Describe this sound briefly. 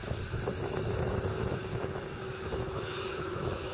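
Boeing 737-800's CFM56-7B jet engines running at low taxi thrust as the airliner taxis past. A steady rumbling hiss that grows slightly louder as it draws close.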